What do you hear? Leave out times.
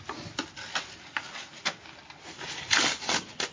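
Dry coconut husks being handled and set down on the ground: an irregular run of rustling, scraping and sharp clicks from the fibrous shells.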